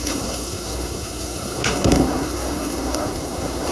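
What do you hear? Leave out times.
Chicken breast pieces sizzling on an electric waffle maker: a steady hiss with scattered clicks and knocks.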